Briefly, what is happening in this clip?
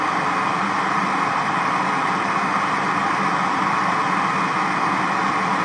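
Television static: a loud, steady hiss of white noise with a faint low hum under it.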